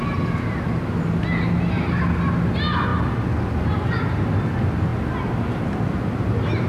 Bolton Hill, Baltimore, MD, USA - football game in park
recorded at far corner of park where a football game and children on the playground could be heard.